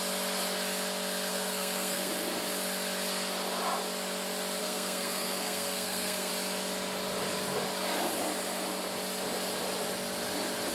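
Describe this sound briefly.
Pressure washer running steadily: a constant motor hum under the hiss of the water spray.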